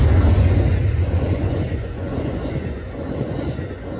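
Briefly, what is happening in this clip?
Amtrak passenger train led by a GE Genesis diesel locomotive passing at speed.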